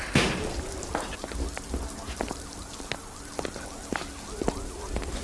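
Rain falling on hard ground, with scattered sharp drips close by.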